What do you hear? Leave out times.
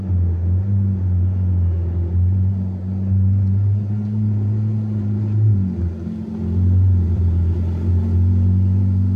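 Sports car engines.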